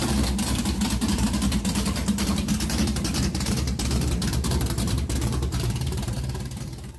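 Big-block 440 V8 of a 1970 Plymouth Duster running loudly, a deep engine note with irregular sharp cracks throughout; it fades briefly and cuts off just before the end.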